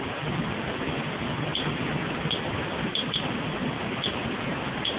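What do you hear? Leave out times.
DP-2 Geiger-counter radiation detector clicking at random intervals, about a dozen short, high clicks over faint hiss. Each click is a particle it has detected from the uranium glass held against it, which is very slightly radioactive.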